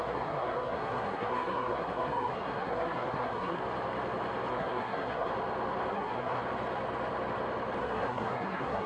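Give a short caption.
Fishing boat's diesel engine running steadily at sea, a constant loud drone.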